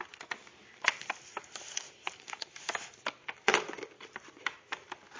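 Cardboard delivery box and a packaged earring card being handled and pulled out: irregular crackles, scrapes and taps, with sharper knocks about three and a half seconds in and near the end.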